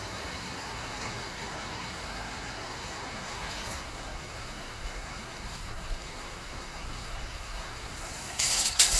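Street traffic noise with a steady low engine rumble from vehicles, growing a little louder and more uneven partway through, and a short loud hiss near the end.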